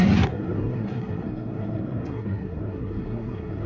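Steady cabin noise inside a Boeing 737 airliner: an even rush of engine and airflow. It follows a louder stretch with a steady hum that cuts off abruptly about half a second in.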